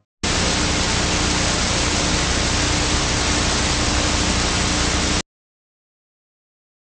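Analog TV/VHS static hiss, an even noise with a faint steady hum in it. It starts suddenly about half a second in and cuts off abruptly about five seconds later, leaving dead silence.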